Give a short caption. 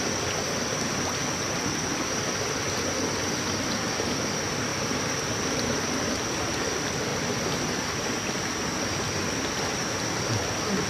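Steady rushing of flowing stream water, with a continuous high-pitched insect drone on one steady tone over it.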